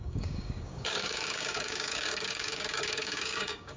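Hand-cranked ratchet winch on a skinning hoist, clicking rapidly and evenly as it is cranked to lift a whitetail doe carcass. The clicking starts about a second in, runs for nearly three seconds and stops abruptly shortly before the end.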